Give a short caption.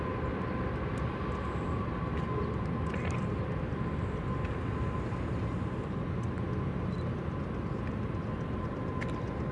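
CN freight train approaching a grade crossing, its locomotive and cars making a steady rumble.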